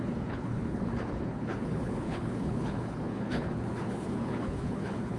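Narrow-gauge steam tank locomotive working slowly with a train of loaded sugar-cane wagons: a steady hiss of steam, with a regular beat about twice a second.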